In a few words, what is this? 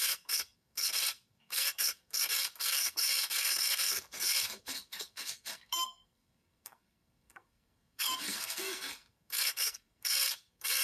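servo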